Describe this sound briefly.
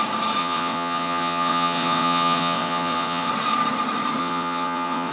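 Bomar Individual 510.330 GA horizontal metal-cutting bandsaw running in automatic cycle, its band blade cutting through round metal bar. A steady machine whine runs over the hiss of the cut.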